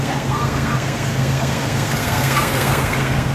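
A steady low hum of a motor running, with faint voices.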